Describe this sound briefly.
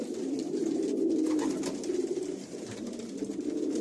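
A loft full of domestic pigeons cooing, many low coos overlapping without a break, typical of cocks courting in their nest boxes at pairing time. A few short sharp sounds cut through.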